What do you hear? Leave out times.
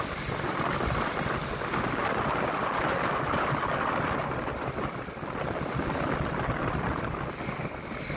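Riding noise from a Honda CB150X motorcycle under way: wind rushing over the microphone, swelling and easing, over the engine and road noise.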